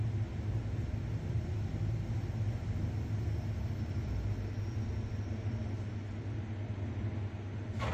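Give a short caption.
Johnson high-speed passenger elevator cab ascending.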